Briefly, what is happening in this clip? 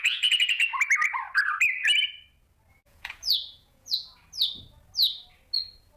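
White-rumped shama (murai batu) singing in short phrases of rapid whistled notes with brief pauses between them.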